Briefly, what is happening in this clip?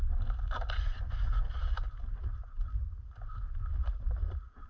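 Mountain bike riding over a dirt forest trail: a steady low rumble from the ride on the camera microphone, with scattered rattles and knocks as the bike goes over bumps.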